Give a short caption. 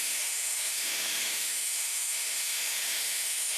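A few light knocks.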